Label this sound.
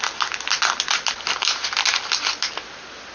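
candy wrapper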